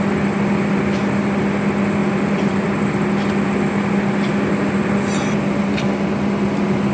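A steady mechanical hum with a constant low tone, like a machine running nearby, with a few faint light clicks as metal brake discs are handled and stacked.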